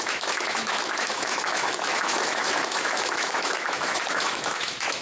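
An audience applauding steadily for about six seconds, fading out near the end.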